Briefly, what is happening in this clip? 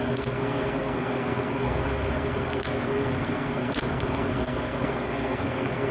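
Clear plastic shrink wrap being pulled off a cardboard phone box by hand: scattered small crackles and clicks.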